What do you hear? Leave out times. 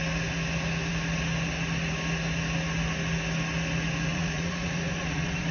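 Airbus A320 turbofan engines idling at the gate: a steady whine over a constant rush of noise. They are kept running because the APU is inoperable and the aircraft has no other electrical power until ground power is connected.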